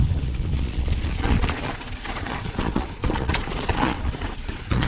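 Nukeproof downhill mountain bike descending a rough dirt and gravel trail, heard from the rider's camera: tyres on loose ground, wind rumbling on the microphone, and the bike rattling and knocking over bumps, with the biggest knocks near the end.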